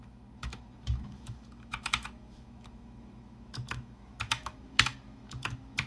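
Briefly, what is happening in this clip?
Typing on a Redragon K580 RGB Pro full-size mechanical keyboard with Outemu switches: short bursts of key clicks with pauses between them.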